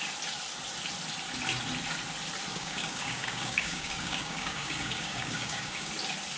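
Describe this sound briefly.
Kitchen tap running steadily and splashing over a baitcasting reel's body turned under the stream: a fresh-water rinse to wash sea salt out of the reel.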